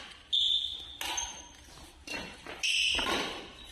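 Badminton rally: a racket strikes a shuttlecock four or five times, about once a second, each sharp hit followed by a brief high ringing tone and a short echo.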